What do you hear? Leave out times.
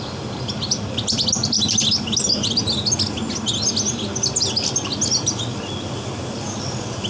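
European goldfinch twittering.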